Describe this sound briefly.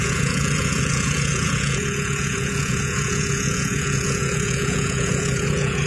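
Small single-cylinder petrol engine of a portable rail drilling machine running steadily as it drives the drill bit into the rail. Its tone changes abruptly a few times.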